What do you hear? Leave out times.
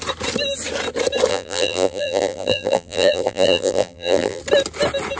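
Gold-prospecting metal detector's steady threshold hum with frequent warbling, rising-and-falling signal responses as its small coil is swept over the dirt at the bottom of a dig hole. Repeated scrapes and knocks come from the coil and gloved hand working against dirt and rocks.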